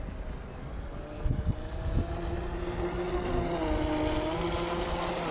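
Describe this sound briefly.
Brushless electric motor and three-blade propeller of an RC offshore racing catamaran (Neu 2215 KV motor on 8S) running at speed.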